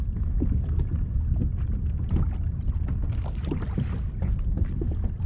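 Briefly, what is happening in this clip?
Kayak afloat on open water: water knocking and lapping against the plastic hull, over a steady low rumble with scattered short knocks.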